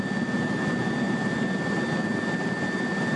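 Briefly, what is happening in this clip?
Military aircraft jet engine running steadily: an even rushing noise with a constant high whine on top, holding the same level throughout.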